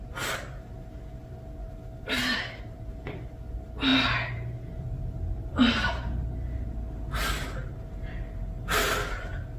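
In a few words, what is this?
breathing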